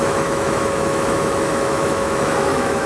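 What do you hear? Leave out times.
Morbidelli SCM M100 CNC processing centre's 5-axis spindle routing a wooden panel.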